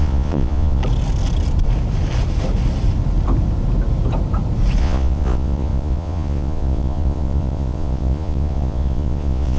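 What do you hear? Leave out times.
Low rumbling wind and water noise around a small anchored fishing boat.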